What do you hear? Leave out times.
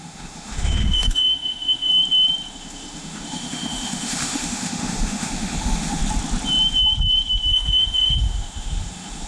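Outdoor ambience at a bird's nest with a steady hiss.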